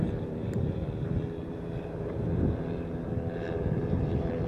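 Engine and propeller of a radio-controlled scale Cessna 182 model droning steadily in flight, its pitch dipping slightly about a second in. Wind rumbles on the microphone.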